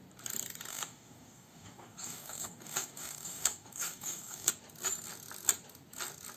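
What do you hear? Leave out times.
Film-advance crank of a Mamiya C33 twin-lens reflex camera being wound, making runs of small sharp mechanical clicks and ratcheting.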